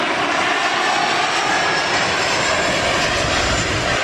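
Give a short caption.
Mitsubishi (Bombardier) CRJ-700 regional jet on landing approach, its two rear-mounted turbofans whining.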